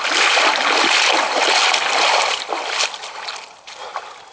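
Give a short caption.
Water splashing and sloshing as a man swimming in a lake stands up and wades out through shallow water, his legs churning through it in a steady run of uneven splashes.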